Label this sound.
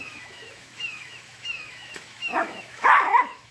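dog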